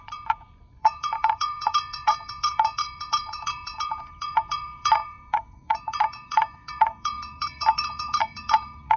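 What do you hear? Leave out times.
Livestock bell on a grazing water buffalo clanking irregularly as the animal moves its head to graze, in runs of rapid strikes broken by short pauses.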